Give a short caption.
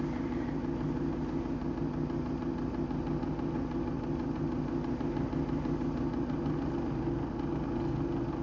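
Small electric motor on a PLC speed-control trainer running with a steady hum.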